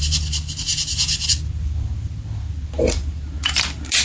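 Felt-tip alcohol ink marker scratching and rubbing against a dip-powder nail tip in quick fine strokes, stopping about one and a half seconds in. Then a few light clicks and taps as the markers are handled, the sharpest near the end.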